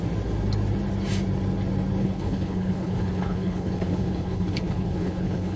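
Suzuki SX4's M16A 1.6-litre four-cylinder petrol engine idling steadily just after a cold start following an overnight stand, heard from inside the cabin. A few faint clicks sound over the idle.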